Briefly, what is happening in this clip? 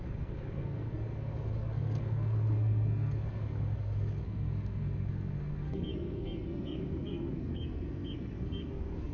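Steady low outdoor rumble.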